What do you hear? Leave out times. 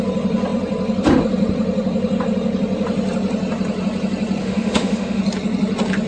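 A car engine running steadily as the car pulls away.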